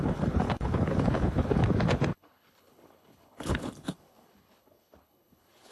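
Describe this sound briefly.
Off-road side-by-side engine running as it drives over dirt and gravel, with wind on the microphone, in several cut-together stretches.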